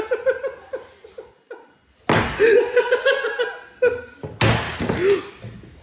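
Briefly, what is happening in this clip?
Laughter in three bursts.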